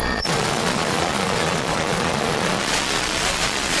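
Helicopter turbine whine heard inside the cabin, cut off suddenly less than half a second in. It is replaced by the steady rushing noise of a helicopter flying overhead, which turns brighter and hissier about three seconds in.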